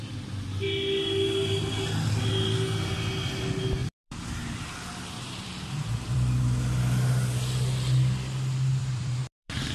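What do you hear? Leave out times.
Street traffic on wet roads: cars and motorcycles passing with engine noise and tyre hiss. The sound is cut into several clips with brief dropouts between them.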